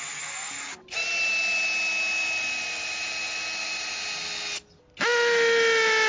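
WORX WU369 cordless drill motor whining steadily in three runs, cut off twice briefly. The last run is the loudest, and its pitch sinks slightly as it goes.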